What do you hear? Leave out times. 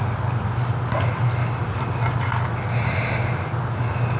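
Chef's knife slicing a cooked steak on a wooden end-grain cutting board: faint sawing strokes with now and then a light knock of the blade on the wood, over a low steady hum.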